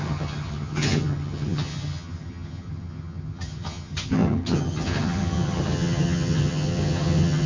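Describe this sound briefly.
Elevator car travelling upward on its winding drum machine.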